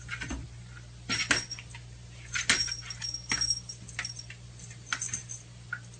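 Small bell on a cat's collar jingling in short bursts as the cat stretches up and paws at a closet door, with light knocks of its paws against the door. The loudest jingles come about one and a half and two and a half seconds in.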